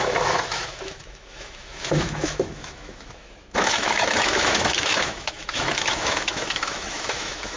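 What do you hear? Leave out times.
Black plastic garbage bags crinkling and rustling as they are pulled open and rummaged through by hand, with a dense crackle of small clicks.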